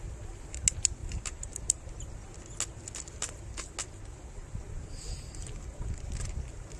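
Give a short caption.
Cats chewing dry kibble close by.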